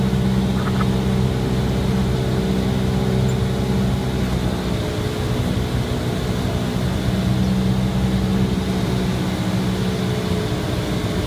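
Cessna 172R's four-cylinder Lycoming engine and propeller running with a steady drone, heard from inside the cabin.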